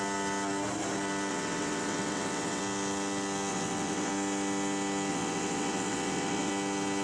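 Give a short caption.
CNC woodworking machining centre running: a steady drone of several held tones over a hiss.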